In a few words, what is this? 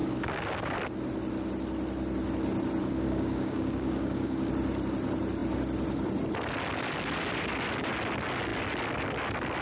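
aircraft engine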